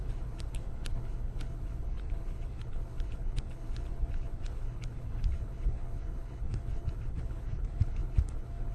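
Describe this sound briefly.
Hair-cutting scissors snipping repeatedly in quick, irregular runs of crisp clicks.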